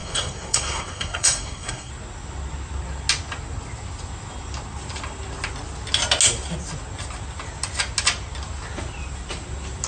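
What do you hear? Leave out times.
Scattered metal clicks and knocks of hand tools and parts at a miter saw's blade arbor.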